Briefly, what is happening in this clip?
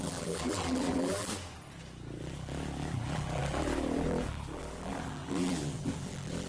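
Enduro motorcycles revving hard as they ride past on a dirt course, one after another, the engine pitch climbing and dropping with each throttle burst and gear change.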